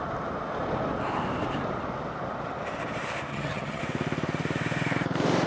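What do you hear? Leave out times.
Honda ADV150 scooter running on the move.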